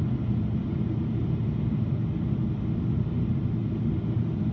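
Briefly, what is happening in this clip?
Steady cabin noise inside a Boeing 777-200 in flight: the drone of the engines and rushing air, heavy in the low end.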